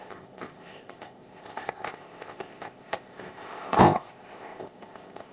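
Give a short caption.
Handling noise of fishing tackle in a small plastic boat: irregular clicks, knocks and rustling, with a few sharper knocks.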